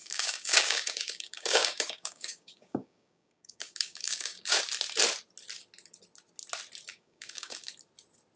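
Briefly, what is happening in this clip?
Plastic wrapping and foil trading-card packs crinkling and tearing as a box of cards is unwrapped and its packs are opened, in irregular bursts with short pauses.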